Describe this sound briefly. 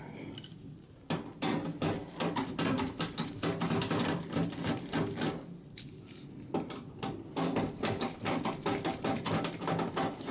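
Phillips screwdriver backing out motherboard mounting screws in a steel computer case: quick runs of metallic clicking and scraping, in several spells with short pauses between them.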